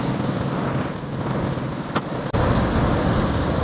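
Steady rush of sea surf and wind on the microphone at a rocky shore, turning suddenly louder and deeper about two and a half seconds in, with a faint click just before.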